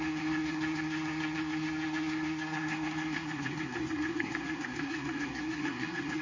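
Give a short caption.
A three-line V-fold hand towel paper folding machine running steadily: a continuous mechanical hum with a fast, even chatter from the folding rolls.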